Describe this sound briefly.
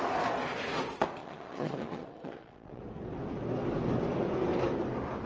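Two Hot Wheels die-cast monster trucks rolling down a long orange plastic track, a rattling rumble of wheels on plastic that swells and fades.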